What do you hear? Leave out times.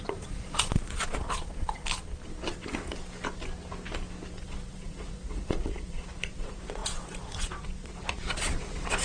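Close-miked eating of pizza.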